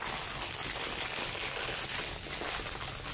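Plastic bag crinkling and rustling irregularly as a rolled canvas stuck inside it is pulled and worked at by hand.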